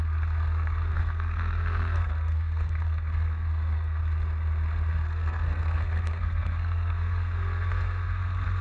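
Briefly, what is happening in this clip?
Racing go-kart engine running hard through a lap, heard from a camera mounted on the kart, loud and continuous over a heavy low rumble. Its note swells and eases several times with the throttle.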